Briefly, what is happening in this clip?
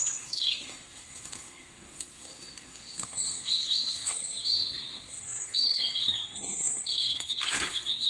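Small birds chirping and singing in short, high notes throughout.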